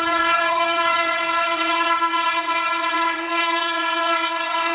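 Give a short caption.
WAP-7 electric locomotive horn sounding one long, steady blast.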